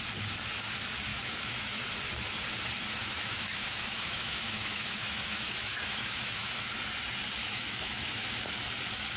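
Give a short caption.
Chopped onions, capsicum and carrots frying in oil in an aluminium pan, with a steady sizzle.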